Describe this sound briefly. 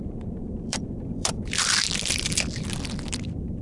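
Plastic Lego bricks clatter in a dozen or so short, separate bursts as they go into a plastic blender jar.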